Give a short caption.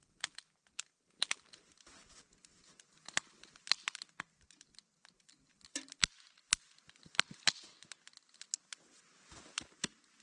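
Wood fire crackling inside split-log bushcraft fire logs, with irregular sharp pops and snaps while the fire draws.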